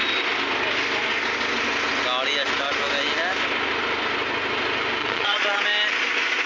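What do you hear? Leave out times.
Mahindra Arjun Novo 605 DI tractor's four-cylinder diesel engine starting and settling into a steady idle, its first start on a freshly recharged battery after standing for many days.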